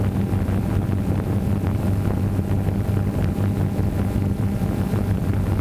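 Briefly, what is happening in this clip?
Multirotor drone's electric motors and propellers humming steadily at an even pitch, heard from the drone's own camera, with wind buffeting the microphone.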